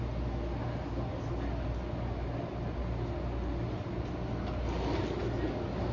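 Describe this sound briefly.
Adtranz-CAF electric multiple unit running on the MTR Airport Railway, heard from on board.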